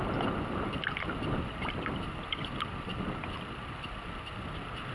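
Water lapping against a small fishing boat's hull, with light wind on the microphone. A few small sharp clicks and taps come in the first three seconds, then only the steady water and wind noise remain.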